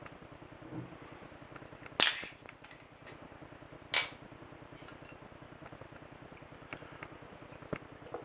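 A glass bottle of beer being opened: two sharp snaps about two seconds apart, the first with a short hiss. Then a few faint clicks and gulps as it is drunk.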